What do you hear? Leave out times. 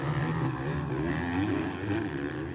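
Several motocross bikes racing on a dirt track, their engines revving up and falling back with each throttle change and shift.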